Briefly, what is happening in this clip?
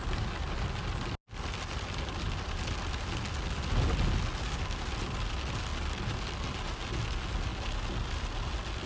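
Heavy rain hitting a car's roof and windshield, heard from inside the moving car: a steady hiss over a low rumble of wet-road tyre noise.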